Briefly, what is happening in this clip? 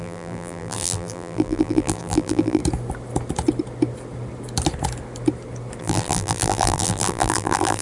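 Typing on a computer keyboard in short bursts of keystrokes with pauses between, over a steady low hum.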